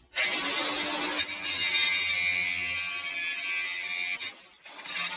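Cordless DeWalt 18-volt angle grinder grinding the edge of a steel lawn mower blade to sharpen it. The loud, hissing grind with the motor's whine starts about half a second in, drops out briefly near the end and picks up again a little softer.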